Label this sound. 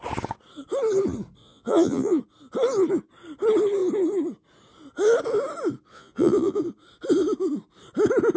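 human voice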